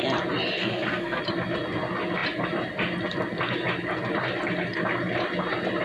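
A spoon stirring thick creamy chicken stew in a glass bowl: faint wet sounds and scattered small clicks of the spoon against the glass.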